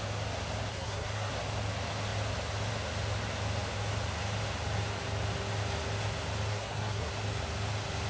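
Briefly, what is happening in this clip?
Diesel engines of a push-tow boat on the river, a low steady drone with a faint hum, slowly growing louder as the convoy approaches.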